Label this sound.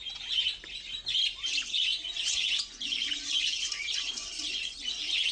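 budgie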